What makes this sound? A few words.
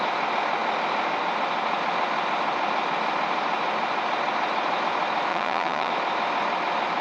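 engine sound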